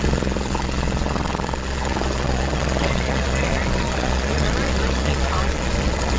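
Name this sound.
engine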